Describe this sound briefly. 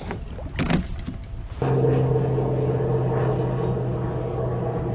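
Scattered clicks and knocks of a rod and reel being worked against a hooked red drum from a kayak, over a low rumble.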